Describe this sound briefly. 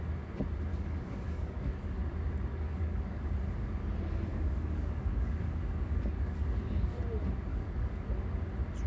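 Steady low rumble of road and engine noise heard inside the cabin of a driving Infiniti Q50 Red Sport 400.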